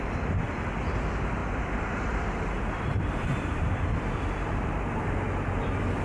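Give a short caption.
Steady low drone of a distant ATR twin-turboprop airliner on final approach, under wind gusting on the microphone.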